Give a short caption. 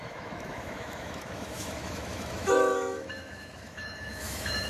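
Diesel freight locomotive chord horns.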